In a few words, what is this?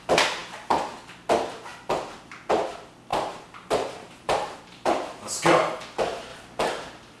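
footsteps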